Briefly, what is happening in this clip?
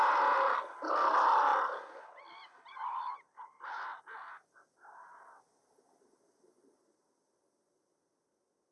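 A troop of ape-men, played by actors in primate costumes, shrieking and hooting in loud, irregular bursts.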